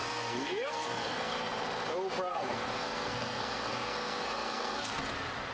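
John Deere 6110 tractor's four-cylinder diesel running steadily while the front loader's hydraulics work the arms, with brief whining glides about a second in and again at about two and a half seconds.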